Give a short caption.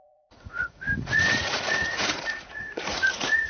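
A man whistling a tune, a string of short clear notes that ends on a lower held note. Under it are rustling and a few sharp knocks as parcels are moved about in a delivery truck's cargo box.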